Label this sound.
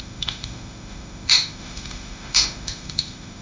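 click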